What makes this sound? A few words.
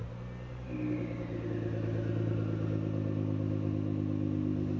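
car exhaust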